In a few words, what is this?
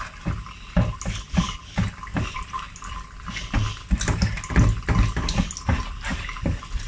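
fish handling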